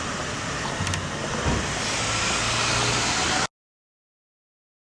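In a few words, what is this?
ambient noise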